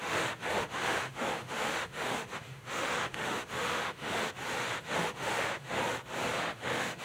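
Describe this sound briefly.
Wet cloth scrubbed hard back and forth over carpet pile.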